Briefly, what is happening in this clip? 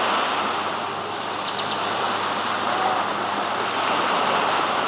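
Small surf breaking and washing up on a sandy beach: a steady rushing wash that swells and eases slowly.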